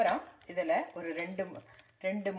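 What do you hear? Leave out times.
A metal slotted spatula scraping and clinking against a pressure-cooker pan while stirring thick carrot halwa, heard as short scrapes and clicks between spoken phrases.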